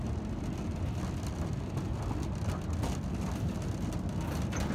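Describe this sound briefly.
Steady rumble of the Ffestiniog Railway gravity train's narrow-gauge slate wagons freewheeling downhill with no locomotive: steel wheels rolling on the rails, with a few sharper clicks.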